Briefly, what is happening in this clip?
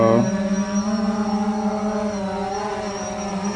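Quadcopter drone's propellers humming as it lifts off and hovers, the pitch wavering as the motors adjust.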